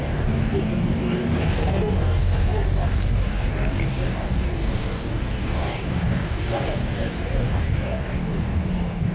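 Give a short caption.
Road traffic at a busy intersection: cars and motorbikes drive past with a steady engine rumble.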